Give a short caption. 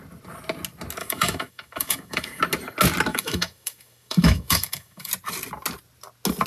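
Clicks and knocks from a small manual die-cutting machine as the die sandwich is run through it and taken back out.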